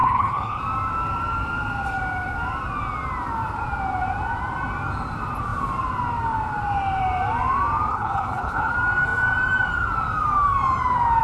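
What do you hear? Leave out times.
Several police escort sirens wailing together, their slow rising and falling sweeps overlapping.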